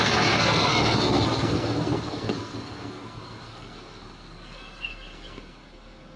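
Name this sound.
bus engine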